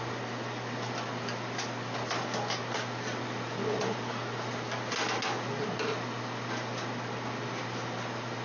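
Light clicks and taps of a screwdriver and small screws being handled against the aluminium wing rib and light housing, a few scattered clicks, then a tight cluster of sharper clicks about five seconds in. A steady low hum runs underneath.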